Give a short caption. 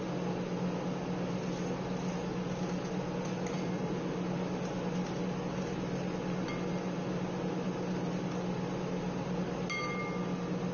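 A steady low electrical hum runs under the apple peeling.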